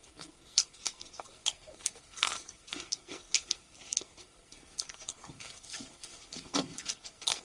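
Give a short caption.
Close-up eating sounds: a person chewing rice and fried eggplant, with irregular wet mouth clicks and smacks, while her fingers mix rice on the plate.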